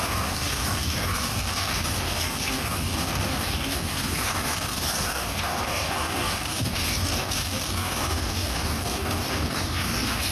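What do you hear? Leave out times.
Water spraying steadily from a hand-held hose nozzle onto a dog's wet coat and splashing on the tiled floor of a dog-wash tub.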